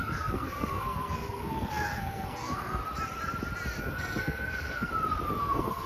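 Emergency-vehicle siren in a slow wail, its pitch rising and falling about every five seconds.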